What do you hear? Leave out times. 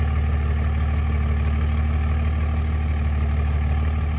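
Diesel pickup truck engine idling steadily, a low even rumble.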